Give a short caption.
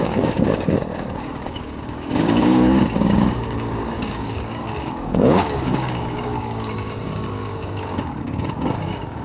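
Enduro dirt bike engine heard close from on board, revving up and down again and again under hard acceleration and backing off through corners.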